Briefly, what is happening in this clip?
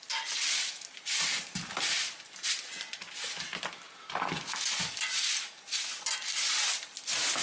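Repeated rasping strokes as the top of a brick stove is scraped with a flat metal scraper and swept with a straw hand broom, stroke after stroke with short pauses.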